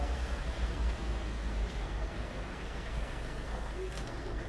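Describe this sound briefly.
Steady rumble of road traffic and idling vehicles along an airport kerbside.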